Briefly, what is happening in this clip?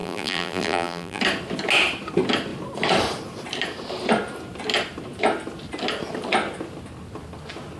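Hydraulic engine hoist's pump handle being worked to lift an engine.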